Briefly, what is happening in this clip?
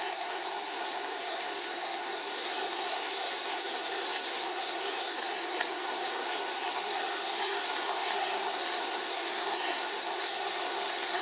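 Sherline mini milling machine running steadily with a steady whine as a 5/16-inch cobalt roughing end mill takes a full-depth cut, about 5/8 inch deep, in one pass through A2 tool steel.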